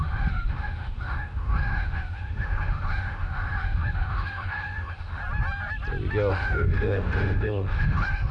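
A flock of geese honking, many calls overlapping without a break, with a few nearer, lower calls about six seconds in. A steady low rumble of wind on the microphone lies underneath.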